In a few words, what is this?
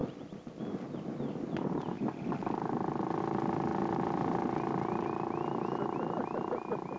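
motorcycle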